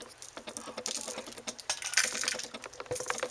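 Dry spice mix being sprinkled over salmon fillets on baking paper: rapid fine clicking and crackly rustling that comes in several short bursts.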